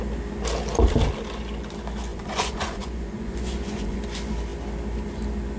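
A single thump a little over half a second in, then soft rustling and clicks from a fast-food paper wrapper as fries are picked from it, over a steady low hum.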